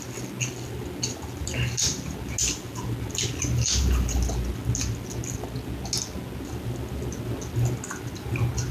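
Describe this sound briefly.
A person eating soup: chewing, with scattered sharp clicks and smacks, over a faint steady hum.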